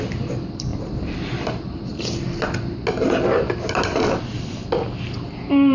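Metal spoons clinking and scraping in bowls of pomegranate seeds and honey: a scatter of light, irregular clicks as the seeds are stirred and scooped. About five and a half seconds in, a child makes a short voiced sound.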